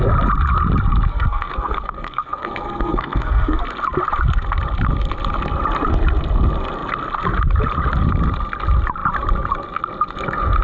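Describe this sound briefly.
Water moving around a GoPro 11 camera held underwater: muffled, irregular low rumbles and swells of water against the housing, over a steady faint hum.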